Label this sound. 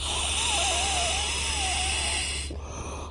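air bed valve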